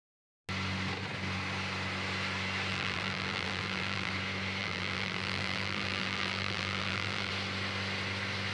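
A road vehicle's engine runs steadily while the vehicle is moving, heard from on board as a low, even hum over road and wind noise. It starts after about a second of silence.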